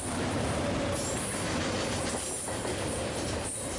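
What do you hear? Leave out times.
Double-stack intermodal freight cars rolling past at speed: a steady loud rumble of steel wheels on rail with a steady tone held over it.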